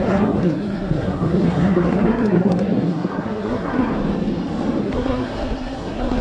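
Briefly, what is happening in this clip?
Jet noise from a formation of four BAE Hawk Mk.51A jet trainers in flight: a steady rushing from their Rolls-Royce Adour turbofans that swells and eases a little as the formation moves across the sky.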